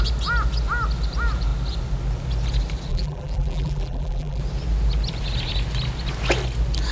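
A bird gives four quick, arched calls in a row at the start, while small birds chirp faintly and high throughout over a steady low background noise. A brief swish comes near the end.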